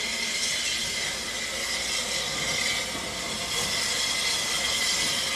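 Southern Railway S15 class steam locomotive No. 847 moving slowly, light engine, with a steady hiss of steam.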